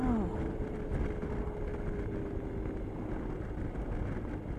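Suzuki Burgman 650 maxi-scooter's parallel-twin engine running at a steady cruise under the rush of wind on the microphone, with a steady hum that fades out about three seconds in.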